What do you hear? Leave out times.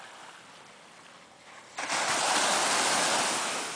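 Small waves breaking and washing up a sandy beach.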